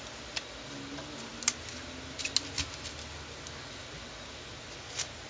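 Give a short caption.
Scattered light clicks and taps as a disassembled phone and plastic pry picks are handled on a bench mat.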